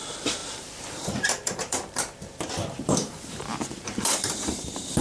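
Stainless steel smokehouse door being shut and its handle latched: a series of light metal clicks and knocks, the loudest a little over four seconds in.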